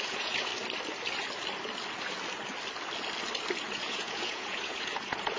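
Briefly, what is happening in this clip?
Shallow stream running over rocks, a steady rushing hiss, with a few faint knocks from a wooden pestle in a mortar.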